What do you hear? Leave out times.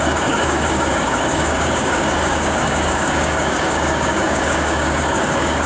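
V/Line VLocity diesel multiple unit standing at the platform with its underfloor diesel engines idling: a steady, loud low throb that pulses evenly, with a thin high whine over it.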